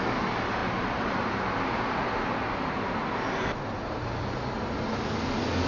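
Steady rushing background noise with a low hum, changing abruptly at a cut about three and a half seconds in.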